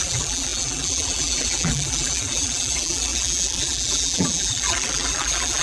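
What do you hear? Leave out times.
Kitchen tap running into a stainless-steel sink while a plastic cutting board is washed.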